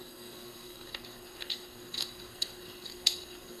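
Scissors cutting fabric ribbon in a few short, sharp snips, the loudest a little over three seconds in, over a steady low hum.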